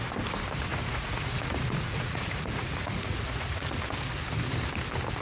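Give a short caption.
Heavy rain falling steadily: a constant hiss with many sharp ticks of drops striking a surface.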